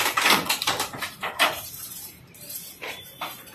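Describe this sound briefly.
Rustling and clattering as date palm fronds are pulled and shaken and dates drop into a pickup's cargo bed.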